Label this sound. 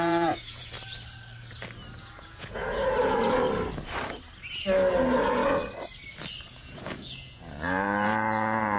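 animal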